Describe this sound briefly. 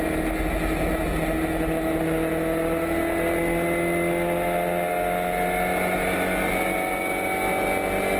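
1965 Lotus Cortina race car's twin-cam four-cylinder engine at racing speed, heard from inside the cabin. The revs climb and fall through the gears.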